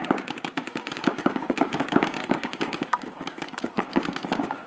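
Paintball markers firing from several players at once: rapid, overlapping strings of sharp pops.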